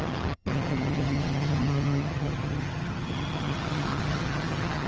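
Busy city street traffic: engines of cars and vans running close by, with a steady low engine hum for a second or two after a split-second dropout just under a second in.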